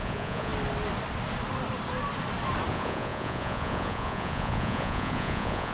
Van Buren State Park, South Haven, Michigan, USA - Van Buren Beach
Ambient recording at Van Buren State Park Beach.
Michigan, United States, 23 July 2021, ~15:00